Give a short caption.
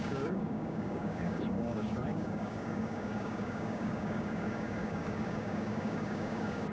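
Steady hum and rumble inside a parked police car.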